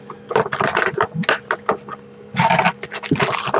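Plastic packaging crinkling and crackling in the hands, in irregular rustles with sharp snaps, the densest stretch a little before three seconds in.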